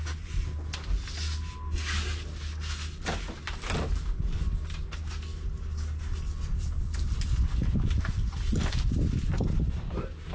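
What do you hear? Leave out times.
Foil-faced Kingspan rigid insulation board being handled and pushed into place against a block wall.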